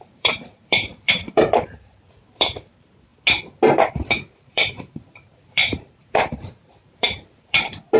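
Rolling pin rolling out a round of flatbread dough on a plastic cutting board: a run of short, irregular knocks, about one or two a second.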